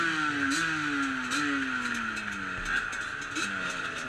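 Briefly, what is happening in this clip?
Several motorcycle engines revved in repeated short blips, each rev falling away in pitch, over a steady engine drone. Sharp cracks come in among the revs.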